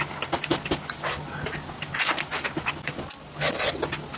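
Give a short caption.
Close-up wet chewing and crunching of spicy skewered food such as lotus root and mushroom.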